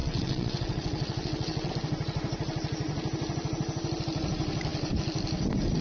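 Vehicle engine running at low speed, a steady, fast low pulsing, with one brief sharp click near the end.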